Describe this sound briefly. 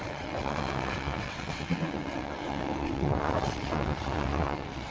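DB Schenker Class 66 diesel locomotive 66086.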